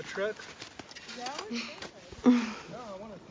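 People talking quietly in the background, their words indistinct, with a brief louder burst about two and a half seconds in.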